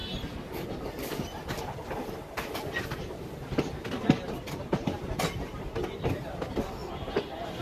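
Passenger train running, heard from an open coach door: a steady rumble with irregular sharp clacks of the wheels over rail joints.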